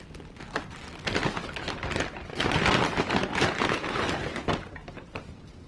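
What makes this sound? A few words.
plastic wrapper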